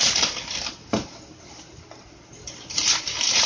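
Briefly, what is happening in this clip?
Straw mixed with mushroom spawn being stuffed and packed down by hand into a plastic grow bag: rustling and crunching of straw and plastic in two spells.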